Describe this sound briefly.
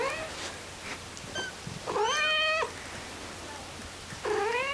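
Cats meowing: three meows that rise in pitch.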